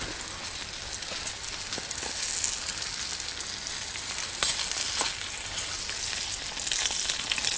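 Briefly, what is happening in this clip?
Potatoes frying and sizzling in a pan over a campfire, with a metal spatula scraping and turning them now and then.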